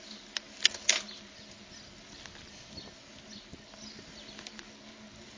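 Bicycle ride heard through a bike-mounted action camera: a steady low hum with road noise, and sharp clicks and knocks from the bike and camera mount over bumps, the loudest a little over half a second in. Small birds chirp faintly now and then.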